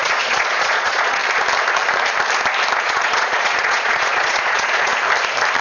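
Audience applauding steadily, a dense patter of many hands clapping in a small meeting room, as a talk ends with thanks to the speakers.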